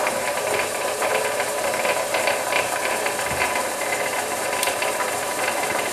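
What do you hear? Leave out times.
Myford lathe running slowly in back gear, its spindle turning at about 30 rpm: a steady mechanical whir of the motor, belt drive and meshing gears, with light clicking.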